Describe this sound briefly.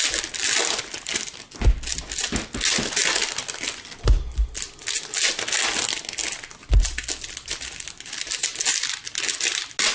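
Trading-card pack wrappers crinkling and rustling as they are handled, in an irregular crackly run.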